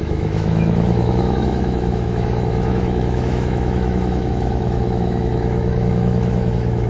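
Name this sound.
engine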